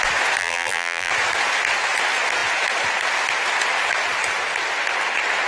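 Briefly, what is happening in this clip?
Audience applause filling a hall.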